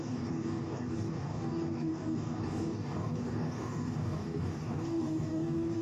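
Excavator's diesel engine and hydraulics running steadily, heard from inside the cab, with a steady whine that comes and goes as the hydraulics work.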